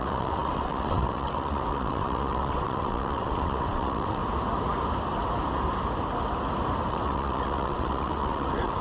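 Steady rush of river water spilling over a low concrete weir, with a single brief knock about a second in.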